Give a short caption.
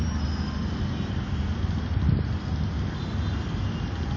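A steady low outdoor rumble throughout.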